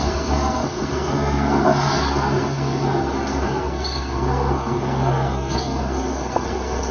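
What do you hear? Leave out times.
Walkera 250 FPV quadcopter flying, its motors buzzing with a pitch that wavers as the throttle changes, over a steady low rumble and a thin high tone.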